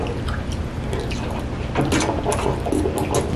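Wet mouth sounds of eating sauce-covered king crab meat: faint at first, then soft smacking and squishy clicks from about halfway through.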